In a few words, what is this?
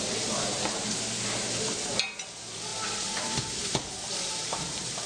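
griddle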